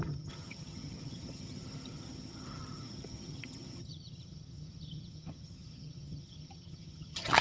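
A bass splashing hard at the surface as it is let go beside a kayak, a short loud burst about a second before the end. A single thump sounds just after the start, over a steady outdoor background.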